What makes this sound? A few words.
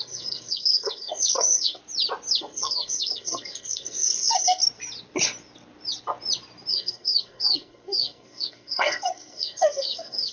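bird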